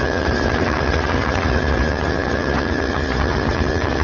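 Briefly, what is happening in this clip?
Gas-electric motorized bicycle running at road speed.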